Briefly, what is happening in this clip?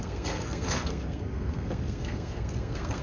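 Wind buffeting the microphone in a steady low rumble, with plastic shopping bags crinkling and brief knocks as groceries are packed into a bicycle's front wire basket.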